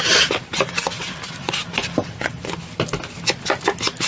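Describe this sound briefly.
Ink blending tool dabbed and rubbed along the edges of a cardstock card.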